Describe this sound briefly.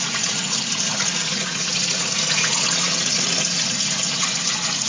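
Water splashing and trickling into a reef aquarium's sump, with a steady low hum under it.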